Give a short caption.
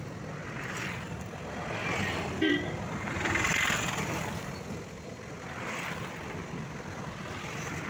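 Roadside traffic noise: vehicles passing, the noise swelling and fading several times.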